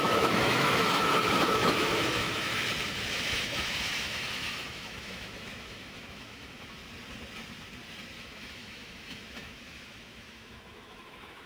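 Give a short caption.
Two rebuilt Bulleid West Country class Pacific steam locomotives double-heading a passenger train close by, with the coaches' wheels clattering rhythmically over the rail joints as they follow.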